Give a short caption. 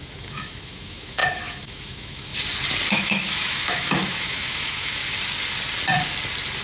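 Minced-meat masala with chopped onion and tomato sizzling in butter on a flat tawa.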